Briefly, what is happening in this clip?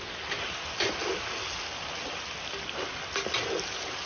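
Sliced tomatoes sizzling in oil in a cast-iron Dutch oven over a campfire.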